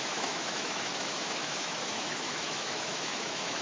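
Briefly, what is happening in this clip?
River water rushing over rocks in rapids, a steady, unbroken rush.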